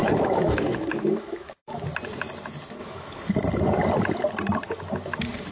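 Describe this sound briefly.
Scuba diver breathing underwater through a regulator: a hiss on each inhale.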